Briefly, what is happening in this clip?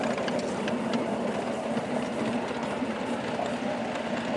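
Ride-on miniature railway train running past at a steady pace, with an even mechanical clatter from its locomotive and its wheels on the rails.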